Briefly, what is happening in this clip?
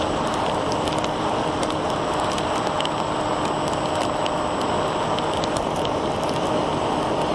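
Onboard sound of a Bixler 1.1 FPV model plane in flight: a steady rush of wind over the airframe, with the Turnigy 2826-6 electric motor and 8x3.4 propeller humming at a constant pitch underneath. Scattered faint ticks sound through it.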